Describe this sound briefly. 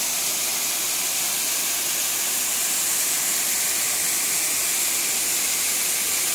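Mountain waterfall pouring down over rock: a steady, even rush of water with no change in level.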